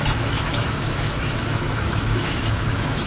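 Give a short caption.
Bathroom faucet running a steady thin stream into a sink basin, with faint scattered soft clicks of soapy hands being rubbed together.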